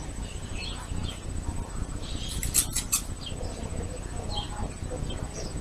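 Scissors snipping at long hair, a quick cluster of sharp snips about two and a half seconds in, with soft rustling and scratching of hair being handled around them.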